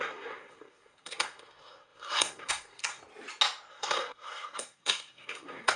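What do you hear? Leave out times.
Fingerboard tricks on a tabletop: the small board's wheels rolling, with its metal trucks scraping and clacking on a metal rail and a ledge.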